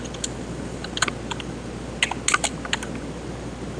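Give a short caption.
Computer keyboard being typed on: scattered, irregular key clicks.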